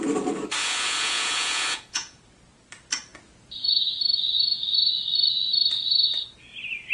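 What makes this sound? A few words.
white noise machine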